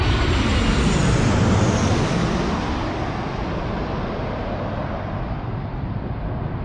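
Twin-engine jet airliner on landing approach passing low overhead. Its jet roar is loudest about a second or two in, with an engine whine falling in pitch, then slowly fades as the plane heads away toward the runway.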